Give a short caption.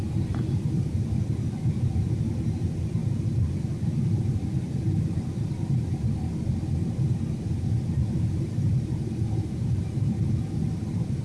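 Steady low rumble of an airliner's jet engines and rushing air heard inside the passenger cabin while the plane climbs after take-off.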